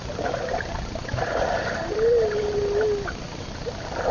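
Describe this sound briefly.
Pool water heard through a submerged camera.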